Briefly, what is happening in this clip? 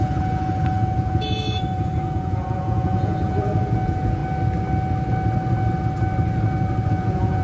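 Level-crossing warning alarm holding one steady high tone, over a low steady rumble of engines as a train approaches the crossing.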